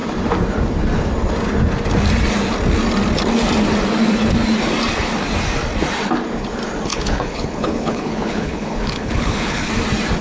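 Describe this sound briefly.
Mountain bike riding over rocky dirt singletrack: the tyres rumble and crunch over dirt and stones, and the bike rattles and knocks over the bumps.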